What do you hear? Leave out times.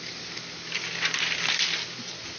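Thin catalogue pages being turned by hand: paper rustling and flapping in four short bursts, over a faint steady low hum.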